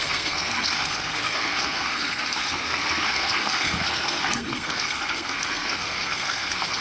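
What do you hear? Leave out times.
Steady hiss of rain and tyres on a wet road, heard from inside a moving vehicle.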